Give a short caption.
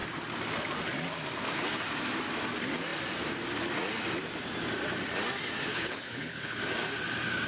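Several classic motorcycles running at once with loud exhaust, their engines idling and being blipped and revved, with crowd talk mixed in.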